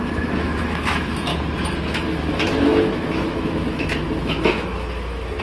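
A few short, faint clicks and taps of a metal smart door lock being handled and its manual key brought to the keyhole on the lock's underside, over a steady low hum.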